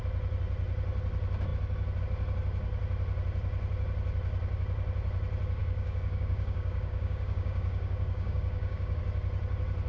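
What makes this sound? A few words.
UTV engine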